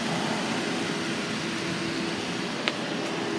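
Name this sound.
background noise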